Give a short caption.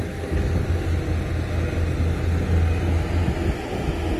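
Diesel engines of road rollers running steadily on an asphalt paving site, a low droning rumble.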